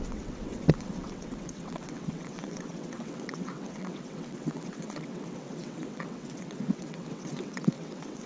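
Orange-and-white kitten chewing and licking cat food from a plate close to the microphone: scattered small wet clicks and smacks, with a sharper click about a second in.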